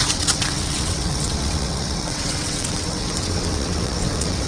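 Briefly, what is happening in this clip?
Mitsubishi Electric inverter heat pump outdoor unit running in cool mode.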